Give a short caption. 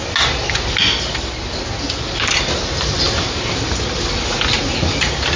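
Scattered sharp clicks and taps, about a dozen at irregular intervals, from a hand rubbing mustard into raw pork ribs on a metal baking sheet, over a steady low room hum.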